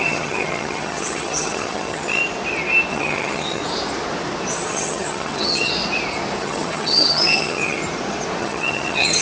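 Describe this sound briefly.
Woodland birds calling.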